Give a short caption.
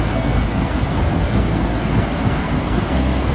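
Tall mountain waterfall and the stream below it rushing over rocks: a loud, steady roar of falling water.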